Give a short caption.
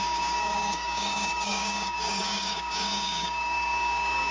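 Wood lathe running with a steady whine while a turning tool cuts a spinning aromatic cedar spindle: a continuous scraping hiss that swells and fades as the tool is worked along the wood.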